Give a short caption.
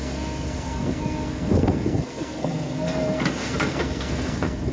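Volvo hydraulic excavator running under load, heard from the cab: a steady engine hum with a mid-pitched hydraulic whine that comes and goes.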